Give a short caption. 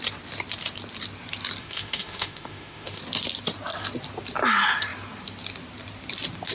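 Small plastic clicks of a Rubik's Snake's segments being twisted, an irregular run of light clicks.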